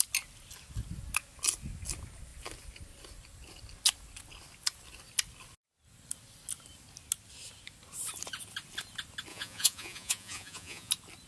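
Close-miked eating sounds: chewing and crunching fresh vegetables and chili, with many sharp mouth clicks and smacks. The sound drops out completely for a split second about halfway through.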